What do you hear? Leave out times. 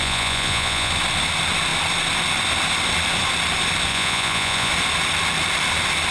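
Car driving at speed: steady wind rush and road noise with a low engine drone underneath, without sharp revs or gear changes.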